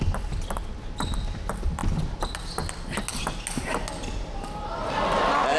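Table tennis rally: the plastic ball clicking sharply off bats and table about a dozen times over four seconds. As the point ends, voices rise in shouting and cheering and become the loudest sound.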